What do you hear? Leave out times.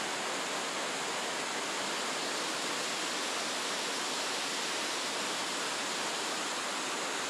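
Water rushing down a reservoir's stepped stone spillway chute in a steady cascade.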